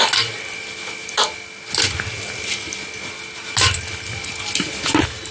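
Fried gulab jamun balls dropped one by one into sugar syrup in a stainless steel pot. About six faint, short plops and clicks come irregularly, the loudest near the end.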